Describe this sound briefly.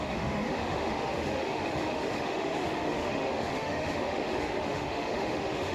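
Freight train hauled by a VR Sr3 (Siemens Vectron) electric locomotive, with a string of Hains covered cellulose wagons, passing at speed.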